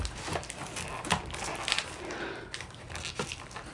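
Clear plastic packaging tape and cardboard crinkling and crackling as a toy blaster is pulled free of its box tray, with many irregular small snaps and rustles.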